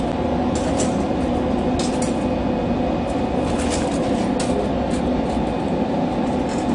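Scattered light metal clicks and clinks as a steel axle rod is handled in the tubular steel frame of a folding hand cart, over a steady hum.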